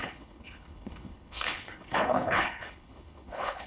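Paper rustling as a picture book's page is turned: a short swish about one and a half seconds in, a louder crinkle just after two seconds, and a softer rustle near the end.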